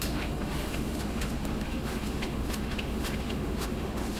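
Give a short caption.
Close-miked chewing and biting of a mouthful of poke bowl, with many sharp crunches and mouth clicks scattered throughout, over a steady low hum.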